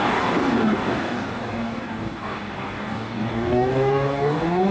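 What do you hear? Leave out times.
Sports car engines, a Ferrari and a Porsche 911 among them, accelerating hard past on a street in a series of runs. Each time the engine note climbs in pitch as it pulls.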